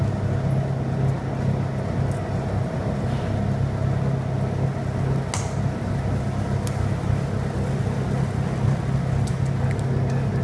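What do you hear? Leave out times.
Two-roll rubber mixing mill running with a steady low drone as silicone compound is worked between its steel rollers, with a few sharp clicks.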